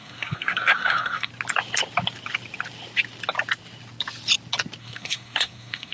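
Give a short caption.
Plastic card packaging crinkling and crackling as a trading-card hobby box is opened.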